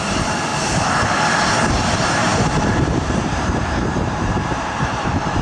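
Bombardier CRJ900 regional jet's twin rear-mounted turbofans running loudly: a deep rumble under a whine of several steady high tones. It starts abruptly and cuts off near the end.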